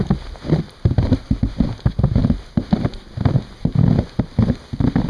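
Boots crunching through fresh, fairly deep snow at a walking pace, a quick irregular run of crunches with each step.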